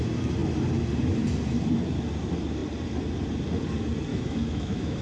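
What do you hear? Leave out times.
Passenger coaches of a departing train rolling past along the platform: a steady low rumble of wheels on rail.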